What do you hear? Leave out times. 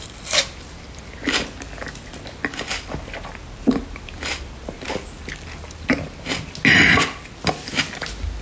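A person chewing a bite of raw habanero pepper close to the microphone: soft, scattered crunching and wet mouth clicks.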